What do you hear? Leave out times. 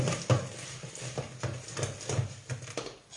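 A wire whisk beating eggs in a mixing bowl for crêpe batter.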